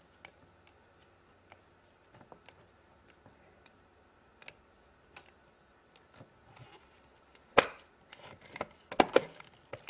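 A plastic toy pizza-oven mold being handled while dough is pressed into it: faint scattered clicks and rubbing, then a sharp plastic knock about seven and a half seconds in and a quick run of clicks and knocks near the end as the oven is handled and set down.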